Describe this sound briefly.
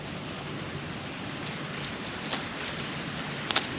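Australian magpies foraging in dry straw mulch.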